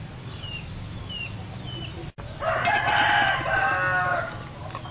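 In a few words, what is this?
rooster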